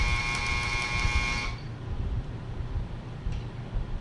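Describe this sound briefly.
Stick welding arc buzzing steadily as weld is built up on the worn contact surfaces of a tractor front-end-loader mount.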